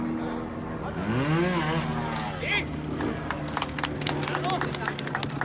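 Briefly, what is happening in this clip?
Trials motorcycle engine running and being blipped as the rider works over the rocks and logs of the section, its pitch rising and falling sharply a few times and holding a steady note in between.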